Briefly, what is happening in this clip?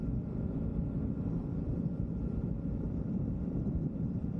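Triumph Tiger motorcycle's three-cylinder engine running steadily while riding, under a dense low rumble of wind and road noise on the onboard microphone, the engine note drifting only slightly in pitch.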